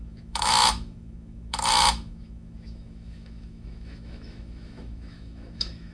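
Power transformer of a Polk RTi100 plate amplifier buzzing intermittently, in two short bursts about a second apart, over a faint steady hum. The amp never powers on, a fault later traced to a blown 4700 µF main filter capacitor rather than the transformer.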